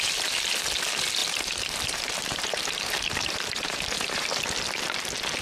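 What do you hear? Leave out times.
Beer-battered fish fillets sizzling and crackling in hot oil in a frying pan, with many small pops; the sizzle eases slowly.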